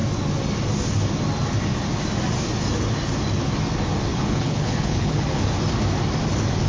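Toronto subway train running through a tunnel, heard from inside the car: a steady, loud low rumble of wheels on rails and running gear.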